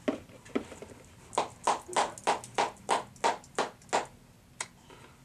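A can of Copenhagen Straight Cut dip being packed: it is tapped sharply in the hand about a dozen times, roughly three taps a second, to pack the tobacco down.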